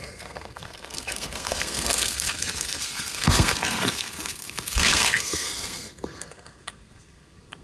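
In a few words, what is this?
dry grass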